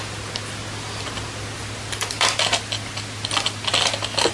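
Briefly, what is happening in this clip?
Hands handling a plastic bottle wrapped with braided fishing line.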